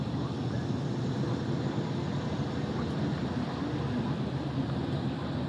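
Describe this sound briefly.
Truck driving at steady speed: an even, low engine drone and road rumble with no change in pace.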